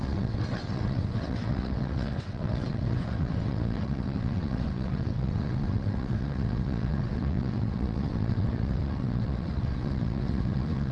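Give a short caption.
Empty covered grain hopper cars of a freight train rolling past: a steady rumble and clatter of steel wheels on the rails.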